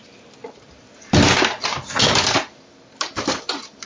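Door being handled: two thumps about a second apart, the first the loudest, then a few lighter clicks and knocks.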